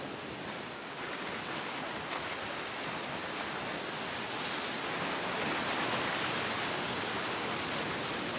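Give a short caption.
Surf and fast, rough inlet water washing against rocks.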